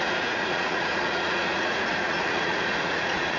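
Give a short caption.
Coal train's open-top hopper cars rolling past: a loud, steady rush of steel wheels on rail, with a thin high tone running through it.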